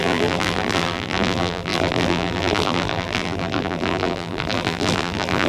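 Gift-wrapping paper crinkling and rustling as it is pulled open by hand, with many irregular sharp crackles.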